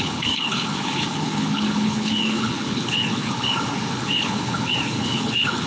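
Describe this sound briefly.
A small bird chirping.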